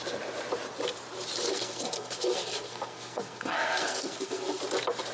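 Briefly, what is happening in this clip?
Scattered small clicks, knocks and rustles from a Bosch starter motor being wiggled by hand against the aluminium bell housing. The starter is lodged and does not come free.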